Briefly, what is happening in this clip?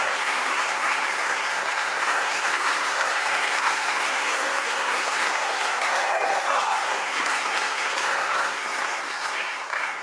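Audience applauding in a concert hall.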